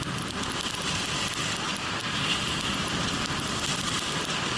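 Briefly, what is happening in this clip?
Continuous rushing noise of skiing downhill: wind rushing over a body-worn camera's microphone together with skis hissing and scraping on groomed snow.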